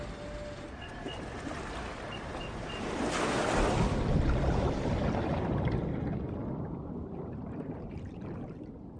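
Open-sea waves washing, then a loud splash about three seconds in as a baited deep-sea lander plunges into the ocean. After that the sound turns muffled and low, with faint bubbling, as the lander sinks underwater.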